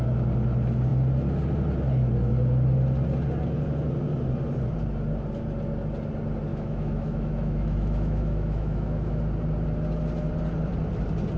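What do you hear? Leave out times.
Volvo B9TL double-decker bus's diesel engine, heard from inside the bus as it drives, with a steady low engine note and road noise.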